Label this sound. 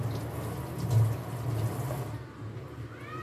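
water tap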